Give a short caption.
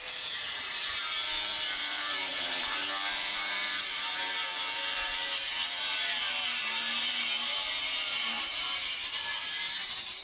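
Handheld angle grinder with a cutting disc cutting through a steel plate, a loud steady high-pitched hiss and whine.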